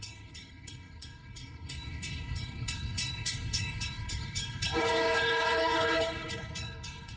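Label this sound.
train horn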